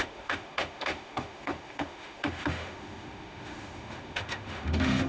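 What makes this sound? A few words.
hatchet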